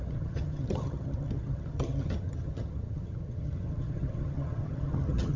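Tennis balls struck by rackets and bouncing on a clay court: several sharp pops, a second or so apart, the loudest about half a second in and near the end. Steady low wind rumble on the microphone underneath.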